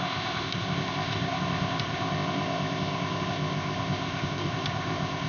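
Chinese diesel air heater running steadily, its combustion fan and burner making an even hum with a fan whine over it and a few faint ticks. It has just been turned down from full power and is running itself down.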